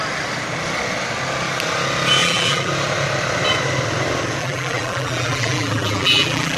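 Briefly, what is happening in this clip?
Street traffic.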